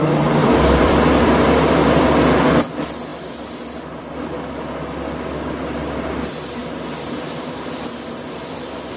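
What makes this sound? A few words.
spray gun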